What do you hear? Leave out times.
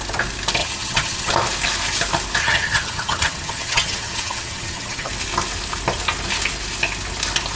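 Bacon, salami and tomatoes sizzling in a frying pan on a gas hob. A spatula scrapes and taps against the pan as the food is stirred.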